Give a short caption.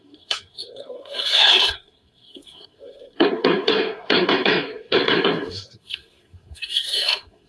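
Hard scraping and clinking of a tool against a hard surface, in a series of short rough strokes.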